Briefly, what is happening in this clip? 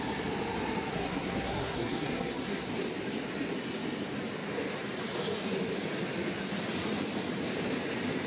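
Norfolk Southern freight train passing close by. A faint rumble grows as it approaches.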